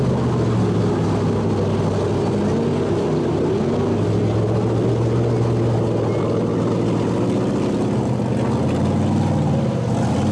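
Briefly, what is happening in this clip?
Hummer H2's engine revving hard and repeatedly, its pitch rising and falling as the tires churn through deep mud.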